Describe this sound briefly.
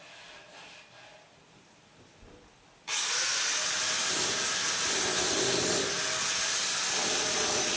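Scattered knocks and scrapes of materials being handled.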